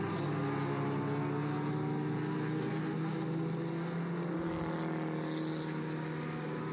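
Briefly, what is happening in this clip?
A pack of scrambler-class stock cars racing, many engines running hard together in a steady drone. The pitch bends up and down as the cars go through the turn.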